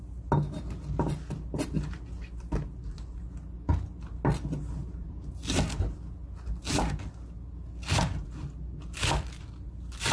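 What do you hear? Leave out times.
Kitchen knife cutting scallions on a wooden cutting board.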